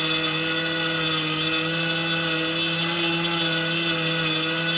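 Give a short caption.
Miller 2500 electric grain mill running and grinding rye into whole-grain flour: a steady high-pitched motor whine with many overtones.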